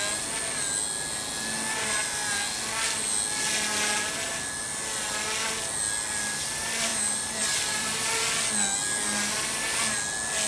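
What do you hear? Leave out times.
Align T-Rex 150 DFC micro electric RC helicopter in flight: a high motor and rotor whine that keeps rising and falling in pitch as the throttle and blade load change during aerobatic manoeuvres, with repeated short swishing surges from the rotor.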